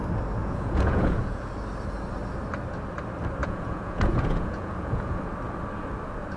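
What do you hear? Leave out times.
Car driving on the road, heard from inside the cabin: a steady engine and tyre rumble, with a few short sharp knocks.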